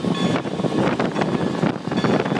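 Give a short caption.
Cab sound of a moving steam locomotive, New Hope & Ivyland #40, a Baldwin 2-6-2: a loud, steady rumble of the running engine and wheels on the rails, broken by irregular knocks and rattles, with some wind on the microphone.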